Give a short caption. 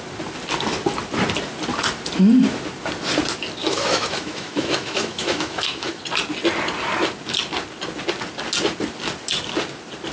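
People eating braised pork back ribs with aged kimchi: chewing.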